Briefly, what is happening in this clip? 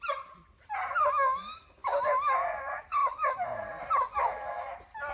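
Several hunting dogs baying and yelping in overlapping calls that waver in pitch, giving tongue as they chase a paca through a creek.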